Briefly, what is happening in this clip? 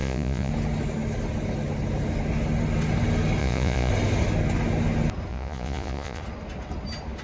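Truck engine running under way on the road over steady road rumble, its pitch climbing and falling back several times.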